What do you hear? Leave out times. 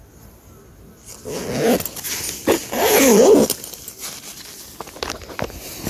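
Clothing and a bag rustling and scraping as a person gets up from sitting on rock, with a zipper-like rasp.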